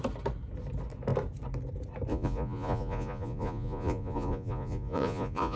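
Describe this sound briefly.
Hard plastic parts of a Dyson Pure Cool Me BP01 fan being handled and pulled apart during disassembly: irregular clicks, knocks and scraping of the plastic housing and base.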